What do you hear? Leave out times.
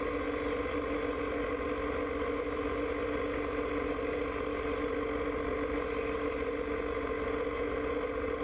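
John Deere 2305 compact tractor's three-cylinder diesel engine running steadily at a constant speed, loud and close.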